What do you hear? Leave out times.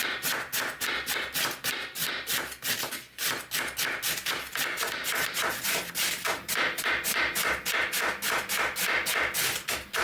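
Large kitchen knife shredding a head of white cabbage on a wooden cutting board.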